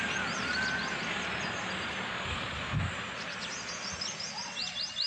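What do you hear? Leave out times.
Outdoor birdsong: birds chirping and whistling throughout.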